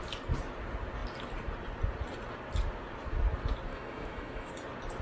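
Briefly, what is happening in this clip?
Scattered soft clicks and taps of a metal fork and spoon against a glass bowl as noodle soup is lifted and eaten.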